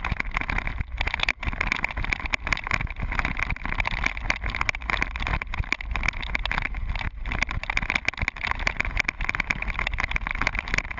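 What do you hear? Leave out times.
Motorcycle riding along a road with a steady low wind rumble on the microphone.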